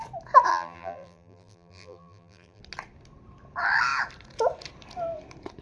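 Children giggling and making short vocal sounds, with a burst of laughter about three and a half seconds in. Small crinkles and ticks of a candy wrapper being unwrapped sound between them.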